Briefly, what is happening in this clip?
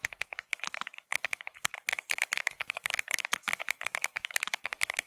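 Fast typing on a NuPhy Nos75 low-profile mechanical keyboard: a dense, continuous stream of keystroke clacks.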